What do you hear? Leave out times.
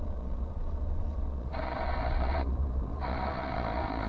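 Car driving slowly, heard from inside the cabin through a dashcam: a steady low engine and tyre rumble.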